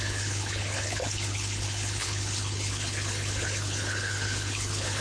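Steady trickle of koi pond water over a low, steady hum, with a couple of faint ticks.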